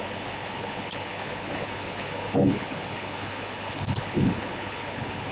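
A few faint computer mouse and keyboard clicks, some in quick pairs, over near-silent room tone, with one soft low thump near the middle.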